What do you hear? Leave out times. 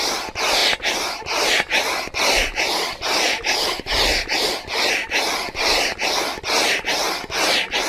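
Hand-operated air pump being worked steadily, pushing air into the tubes of an inflatable awning.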